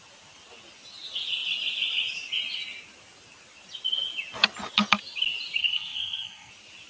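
High chirping calls of a spotted eagle chick in the nest, in a run of about a second and a half and again near the end. Three or four sharp clicks come about five seconds in, the loudest of them just after.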